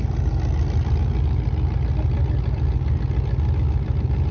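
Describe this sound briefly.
Drag-race V8 engine running on a car trailer.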